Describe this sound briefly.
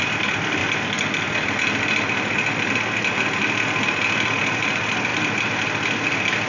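Steady machine hum with a high whine in it, with light metallic handling clicks and rattles as waveguide parts of a microwave test bench are worked by hand.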